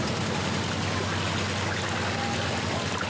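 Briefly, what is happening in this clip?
The small diesel engine of a 24-foot narrowboat running steadily while the boat is under way, with water churning at the stern from the propeller.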